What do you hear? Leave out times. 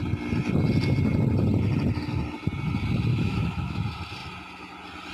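Rice combine harvester engine running steadily.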